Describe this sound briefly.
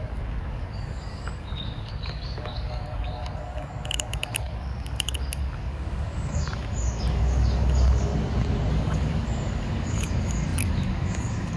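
Small birds chirping repeatedly in short downward-sweeping calls over a steady low background rumble, with scattered sharp clicks of kittens crunching dry kibble.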